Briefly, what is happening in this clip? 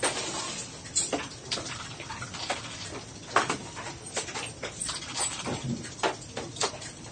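A dog playing with a kitten, mouthing and licking it on a cloth sack: faint, irregular rustles and clicks.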